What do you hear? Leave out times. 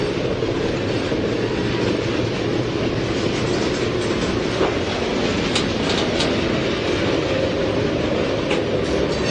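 Freight cars rolling past on jointed track: a steady rumble of wheels on rail.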